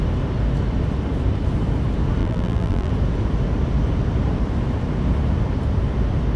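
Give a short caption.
Steady low rumble of an N700S Shinkansen train running at speed, heard inside the passenger cabin, with a faint steady whine above it.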